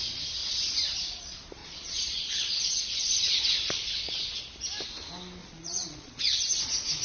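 A colony of baya weavers chattering in a dense, high-pitched chorus of quick downward-sweeping notes, swelling about halfway through and again near the end.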